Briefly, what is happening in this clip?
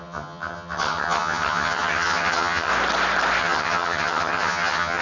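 A steady mains hum.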